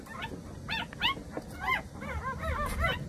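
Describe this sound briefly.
Newborn Jindo puppies whimpering, a run of short high cries that each rise and fall in pitch.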